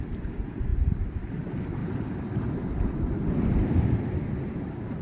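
Wind rumbling on the microphone over the wash of sea waves, swelling about a second in and again around three to four seconds in.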